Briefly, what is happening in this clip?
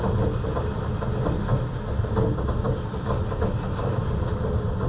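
Heavy rain falling steadily, a dense crackling patter over a constant low rumble, with no change or pause.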